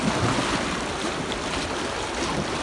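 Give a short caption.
Sea waves washing against shoreline rocks, with wind on the microphone.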